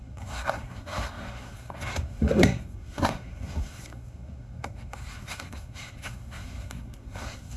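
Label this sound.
cat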